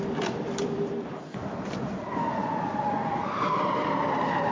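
Key clicking in a door lock, then a siren wailing, its pitch sliding down and back up and growing louder.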